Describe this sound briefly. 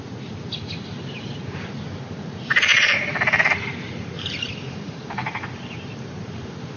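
A frog croaking.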